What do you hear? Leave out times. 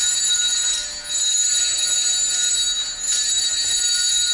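Altar bells ringing at the elevation of the chalice after the consecration at Mass.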